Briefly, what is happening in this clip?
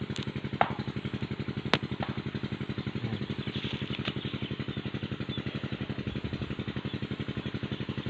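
A small engine running steadily at idle with an even, rapid pulsing.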